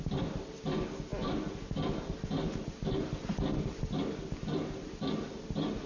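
What sounds like a band playing in the background, heard from inside a car: a steady beat of about two strokes a second with low pitched notes under it.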